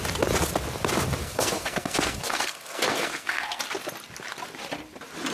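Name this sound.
camping gear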